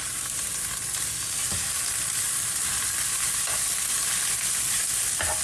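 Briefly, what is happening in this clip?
Pork soup sizzling and bubbling in a wok, with a utensil stirring and clinking a few times.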